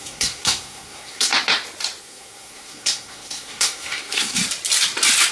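A small dog's claws clicking and scrabbling on a laminate floor in irregular bursts, busiest near the end.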